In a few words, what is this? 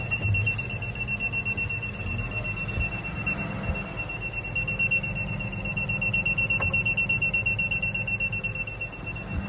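warning buzzer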